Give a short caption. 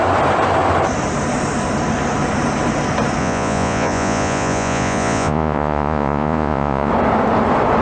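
F-16 fighter jet's engine running, a steady rushing noise with no clear pitch.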